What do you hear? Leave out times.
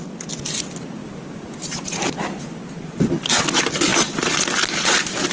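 Protective paper masking being peeled off clear laser-cut plastic parts by hand.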